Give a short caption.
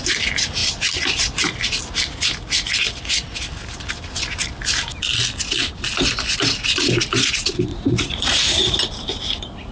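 Flat-blade screwdriver working a rusty screw out of a hoof knife's handle.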